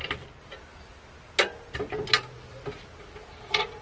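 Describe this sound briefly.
A scattering of sharp clicks and knocks at irregular intervals.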